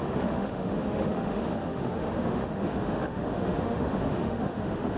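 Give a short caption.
Steady wind and road noise inside a car cruising at highway speed, an even rushing sound with no change in pace.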